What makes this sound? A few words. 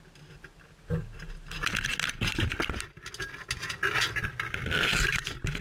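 cockatoo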